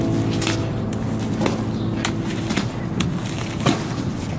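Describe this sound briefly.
Handling sounds from items being taken out of a bag on a wooden table: a string of sharp, separate taps and clicks with soft rustling between them.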